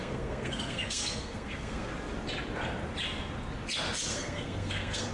Cra., Bogotá, Colombia - Suba - Barrio Popular
Barrio Popular en la localidad de Suba (Suba los Monarcas)